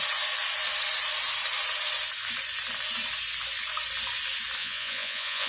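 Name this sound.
water tap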